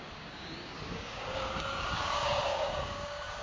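Brushless electric motor and drivetrain of a Redcat Volcano EPX Pro 1/10-scale RC buggy whining under throttle on a 2S battery during a speed run. The pitch rises over the first second or so, then holds steady, loudest a couple of seconds in, over a low rumble.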